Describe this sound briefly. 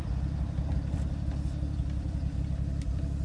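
1982 Ford F-150's inline-six engine running at low speed, heard from inside the cab.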